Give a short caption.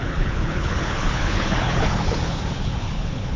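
A car passing close by on the road.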